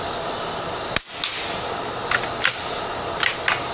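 A .22 rifle firing an Aguila .22 Colibri round, a low-powered 20-grain load, a little over a second in: a short, sharp pop rather than a full rifle crack, followed a quarter second later by a second, fainter sharp sound. Four lighter clicks follow in two quick pairs.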